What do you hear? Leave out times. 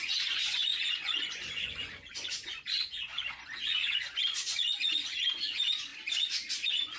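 Budgerigar chicks begging to be fed: a dense, nearly continuous stream of high chirps and squawks.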